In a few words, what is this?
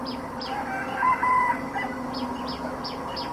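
rooster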